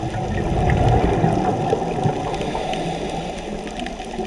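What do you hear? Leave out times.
Scuba diver breathing through a regulator underwater.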